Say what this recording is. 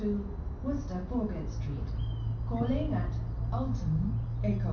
Soundscapes > Urban
A recording of a train station.
ambience, Announcement, filed, outdoors, PA, recording, tannoy, train